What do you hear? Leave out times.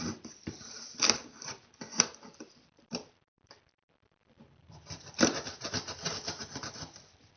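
Pocket knife slitting the packing tape on a cardboard box, in scratchy bursts of cutting and cardboard rubbing, with a few sharp clicks.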